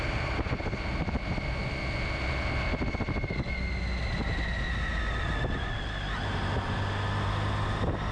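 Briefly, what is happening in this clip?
2017 Triumph Tiger 800 XCx's three-cylinder engine running under way, with wind rushing over the microphone.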